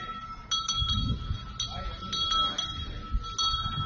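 Small metal bell ringing in uneven single strikes and quick pairs, each a bright ding, over a faint steady high tone.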